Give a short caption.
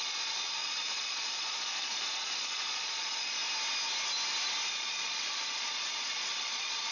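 Evolution multi-material mitre saw cutting through steel tubing.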